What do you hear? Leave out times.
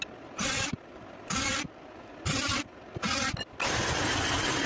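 Power drill boring shallow round holes into a pine board.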